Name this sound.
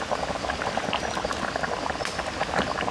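boiling pot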